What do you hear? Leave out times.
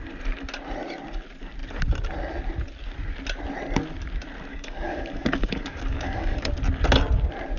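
Mountain bike descending a rough mountain trail: dense, irregular clicking and rattling from the bike as it runs over the ground.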